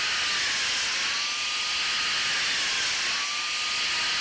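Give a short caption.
Festool Domino joiner running over the hiss of its dust extractor.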